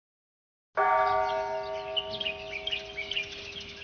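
A bell is struck about a second in and rings on with several steady tones that slowly fade. Small birds chirp over it.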